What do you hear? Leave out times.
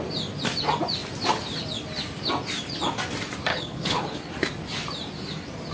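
Chicks peeping faintly.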